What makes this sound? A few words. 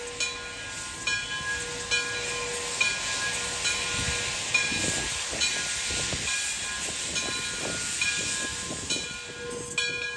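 steam locomotive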